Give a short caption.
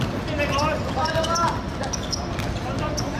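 Football being kicked and bouncing on a hard outdoor court.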